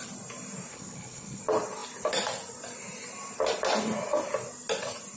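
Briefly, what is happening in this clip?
Steel spoon stirring thick yogurt raita in a stainless steel bowl, with irregular sharp clinks and scrapes of the spoon against the bowl's sides and rim.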